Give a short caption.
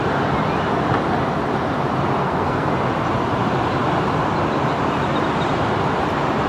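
Steady hum of road traffic, a continuous wash of vehicle and tyre noise.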